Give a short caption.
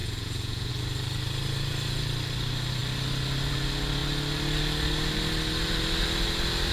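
Motorcycle engine running under way.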